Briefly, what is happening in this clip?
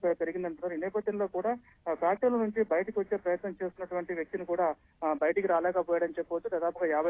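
A man speaking Telugu over a telephone line, his voice narrow and thin. He talks on steadily with only brief pauses.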